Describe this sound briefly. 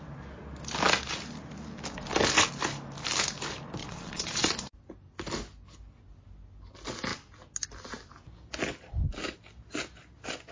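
Hands pressing, squishing and pulling slime: dense runs of sticky pops, crackles and tearing sounds.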